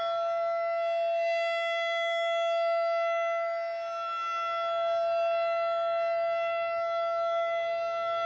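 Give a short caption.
Federal Signal 2001-DC rotating siren sounding its steady alert tone, one held pitch that swells and fades as the horn turns.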